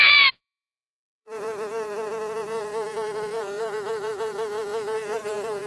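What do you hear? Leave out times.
A fox gives two short, high-pitched rising calls, the loudest sounds here.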